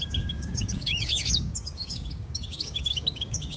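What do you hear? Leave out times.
European goldfinch singing.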